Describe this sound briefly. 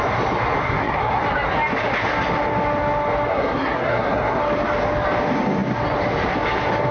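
Steady running noise inside a moving Indian Railways passenger coach: the carriage rumbling and rattling over the track, with a faint steady hum.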